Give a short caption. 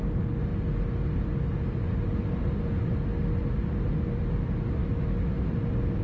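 Airbus A320 cabin noise on final approach, heard inside the cabin: the steady rush of its CFM56 engines and airflow, with a thin steady hum on top.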